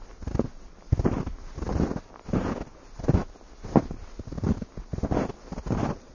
footsteps snow 0 degrees C
Footsteps on snow at 0 degrees C